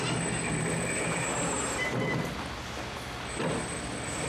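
Electric drive of a 1/14-scale RC4WD radio-controlled mining truck running with a steady high whine as it creeps up a plywood ramp under load. Two sharp knocks from the tyres and ramp boards stand out, about two seconds in and again about a second and a half later.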